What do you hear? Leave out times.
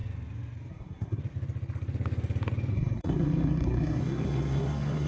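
Single-cylinder Honda motorcycle engine running under way, its exhaust pulsing steadily.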